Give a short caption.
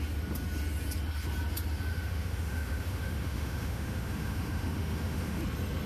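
Diesel-electric freight locomotives leading a grain train roll slowly past at close range with a steady deep engine rumble.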